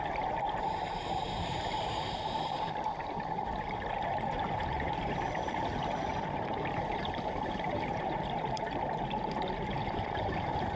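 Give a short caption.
Underwater camera audio: a steady water hiss.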